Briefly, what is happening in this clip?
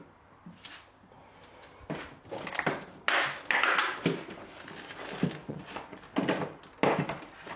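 Plastic light cover of a Samsung RS21 fridge being prised and pulled off the compartment's back wall: irregular knocks, creaks and scraping rustles of plastic in several bursts.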